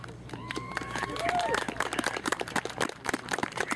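A few people clapping, the irregular claps starting about one and a half seconds in and building. A voice calls out briefly just before.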